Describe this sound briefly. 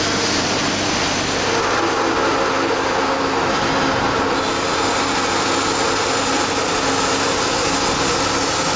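Liquid sachet packing machine (milk/water form-fill-seal type) running with a steady mechanical hum and whir.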